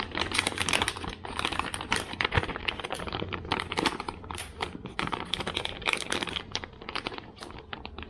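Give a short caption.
Plastic fishing-lure packaging, soft-plastic bait bags and blister packs, crinkling and clicking as it is handled.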